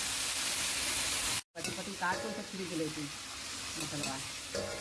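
Snake gourd, potato and onion pieces sizzling in a hot metal kadhai. After a cut, a metal spatula stirs and clicks against the pan. A short voice is heard near the end.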